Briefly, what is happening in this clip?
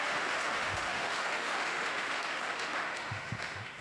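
Audience applauding: many hands clapping that build up quickly, hold steady.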